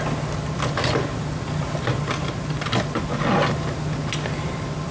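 LEGO plastic bricks being handled and fitted: scattered light clicks and taps, one or two at a time, with a short rustle about three and a half seconds in.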